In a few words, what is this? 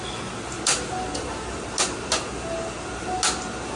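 clicks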